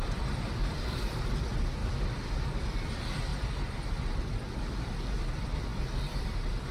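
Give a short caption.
Steady road and engine noise of a Tata Nexon petrol SUV driving on the highway, heaviest in the low end.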